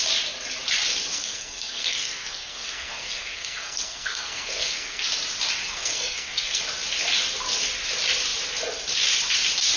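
A shower running: hot water spraying and splashing unevenly, a little louder near the end.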